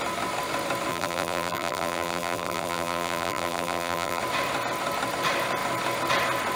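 Vertical milling machine running, its face mill cutting a cold-rolled steel block, with a steady whine over the cutting noise and a few brief swells of brighter noise about two-thirds of the way through.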